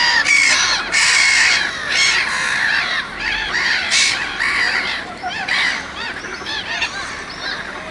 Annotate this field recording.
A quarrel of black-headed gulls (or something like that) among themselves and the croaking of frogs in a pond near the territory of the Suzdal Kremlin. Also, the voices of tourists passing by are heard on the recording. Recorded with Zoom H2n in 2ch surround mode